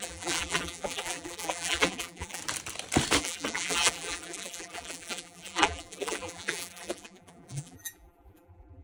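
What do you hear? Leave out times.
Plastic vacuum packs crinkling as they are handled in a styrofoam box.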